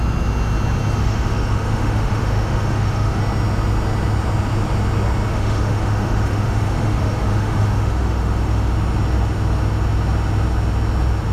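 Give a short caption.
Fokker 100's rear-mounted Rolls-Royce Tay turbofans running at taxi power, heard inside the cabin as a steady low hum.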